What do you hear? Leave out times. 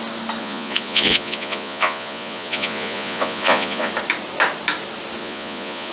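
Hammer blows on metal, tapping in the pin that holds the front CV axle onto the differential shaft of a Polaris Sportsman ATV: a few single strikes.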